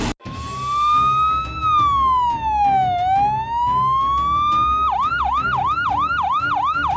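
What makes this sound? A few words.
siren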